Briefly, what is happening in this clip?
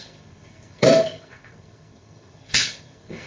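Crown caps being pried off glass beer bottles with bottle openers.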